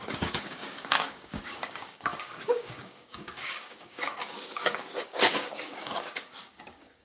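Small cardboard box being opened by hand: irregular rustling, scraping and crinkling as hands dig into its loose packing filler, with light taps and clicks throughout.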